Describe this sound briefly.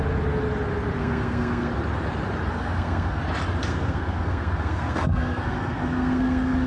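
Toyota Coaster minibus engines running in the street as a bus manoeuvres, a low steady rumble.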